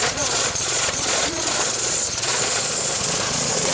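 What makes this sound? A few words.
small engine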